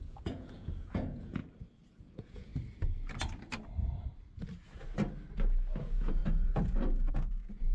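Clicks, clunks and knocks of a self-propelled crop sprayer's cab door and metal steps as someone climbs into the cab, with a low rumble through the second half.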